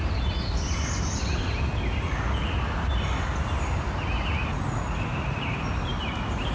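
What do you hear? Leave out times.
Wild birds singing and calling, many short chirps one after another, over a low, steady background hiss.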